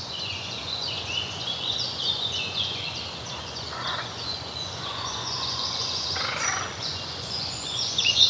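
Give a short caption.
Birds calling, many short chirps together.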